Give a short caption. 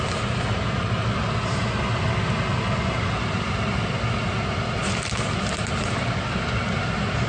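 A steady low hum runs throughout.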